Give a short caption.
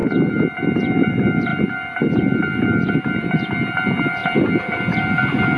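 Toyohashi Railway 1800 series electric train approaching on the track.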